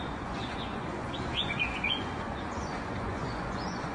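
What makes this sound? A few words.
bird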